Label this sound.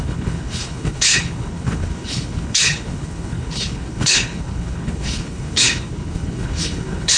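breathing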